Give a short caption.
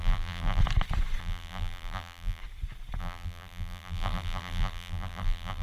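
Specialized Turbo Levo electric mountain bike riding fast down a rough dirt trail: a continuous low rumble of tyres on the ground, with frequent irregular knocks and rattles as the bike jolts over bumps.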